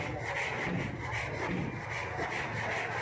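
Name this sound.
rubbing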